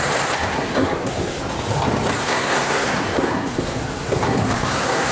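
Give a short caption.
Wexxar WF30 Gen 2 automatic case former running.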